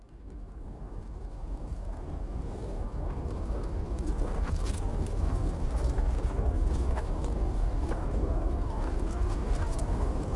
Tallinn, Baltijaam pigeons feeding - Tallinn, Baltijaam pigeons feeding (recorded w/ kessu karu)
hidden sounds, pigeon footfalls and cooing while feeding on potato pirukas at Tallinn's main train station.